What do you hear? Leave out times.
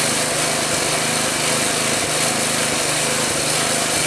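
A small engine running steadily.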